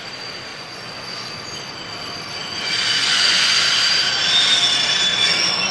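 High-pitched metallic squeal with a hissing edge and thin ringing tones. It swells about three seconds in and eases off, then a sharp drum-like hit comes near the end.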